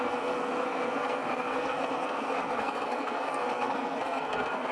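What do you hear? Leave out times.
Speedway Sixes race car's six-cylinder engine, heard from inside the cockpit, running hard at racing speed, its pitch dipping and rising gently as the car goes round the dirt oval.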